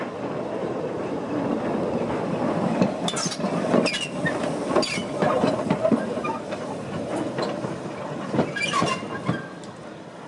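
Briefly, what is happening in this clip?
1953 Hunslet Austerity 0-6-0 saddle tank steam locomotive moving slowly, with its open cylinder drain cocks hissing steam and irregular clanks and knocks as its wheels run over rail joints and points.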